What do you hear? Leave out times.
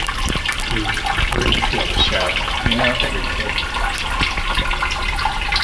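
Water trickling and dripping through a pump-fed sponge irrigation rig.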